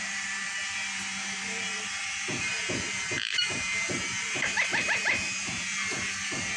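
Alexandrine parakeet giving one loud squawk about three seconds in, then a quick run of about five short chirps, over a steady low buzz.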